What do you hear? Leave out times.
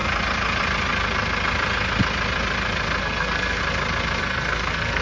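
Tata 207 pickup's diesel engine idling steadily while its hydraulic tipper raises the load bed.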